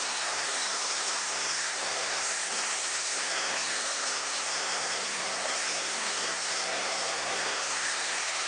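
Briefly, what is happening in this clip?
A pack of radio-controlled 2WD off-road buggies racing, their electric motors whining and tyres hissing on the dirt, as a steady high-pitched hiss.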